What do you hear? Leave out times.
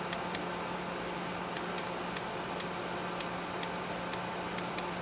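Key clicks from an iPod touch's on-screen keyboard as a terminal command is typed: about two dozen short, sharp, high ticks at an uneven pace, in runs with short pauses between. A faint steady hum lies underneath.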